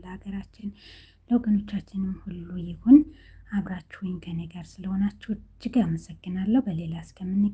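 Speech only: a person talking in Amharic, with short pauses between phrases.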